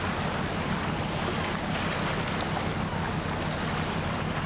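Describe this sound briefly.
Wind and open water washing steadily.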